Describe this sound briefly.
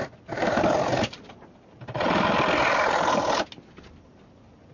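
Hammer tapping small wooden wedges into the split tops of Windsor chair spindles to lock them in the glued bow: four bursts of quick taps, five or six at a time.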